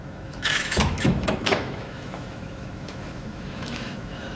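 A glazed interior door being opened: a quick run of clicks and rattles from the latch and the door frame's glass panes, from about half a second to just under two seconds in, followed by a few faint ticks.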